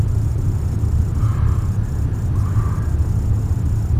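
Steady room tone in a small theater: a constant low hum with a thin, faint high-pitched whine above it, and a couple of very faint soft murmurs.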